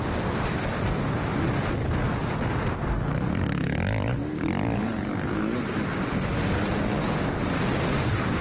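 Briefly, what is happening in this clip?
KTM 250 EXC TPI single-cylinder two-stroke engine at race pace, its revs repeatedly climbing and dropping as the throttle is worked through the gears.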